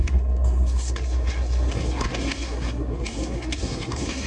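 Metal spatula stirring vermicelli through sugared water in a steel kadhai, scraping and clinking against the pan in repeated strokes.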